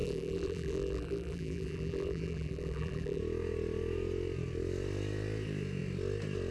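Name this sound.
pit bike engine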